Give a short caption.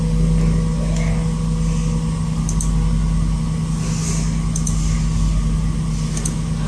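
Computer mouse clicking at irregular intervals, some as quick double-clicks, over a steady low electrical hum.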